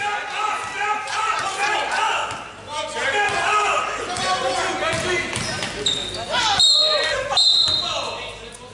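A basketball being dribbled on a hardwood gym floor, its bounces echoing in the large hall, under spectators' voices and calls. A couple of short high-pitched squeaks come about six and seven seconds in.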